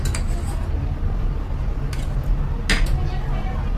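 Kitchen utensils clinking and tapping against a nonstick frying pan of vegetables, a few light clicks at first and one sharper click about three seconds in, over a steady low hum.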